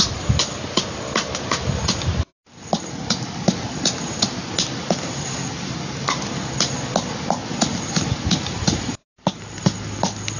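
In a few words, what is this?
mortar and pestle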